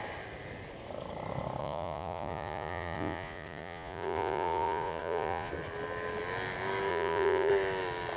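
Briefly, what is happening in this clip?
African buffalo in a herd calling.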